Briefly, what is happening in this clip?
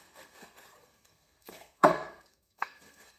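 Knife or cleaver chopping fish on a wooden cutting board: a quick run of sharp chops.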